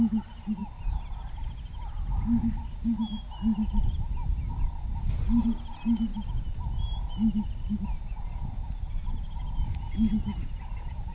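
Southern ground hornbills booming: deep, short hoots in groups of two or three, repeated every few seconds.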